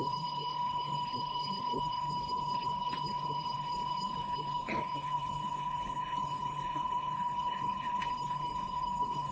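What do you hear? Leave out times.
Steady test tone from an audio signal oscillator, used to modulate a CB transmitter while its FM deviation is set.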